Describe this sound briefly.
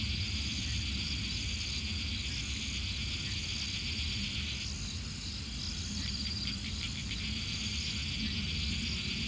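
Night chorus of crickets and other insects.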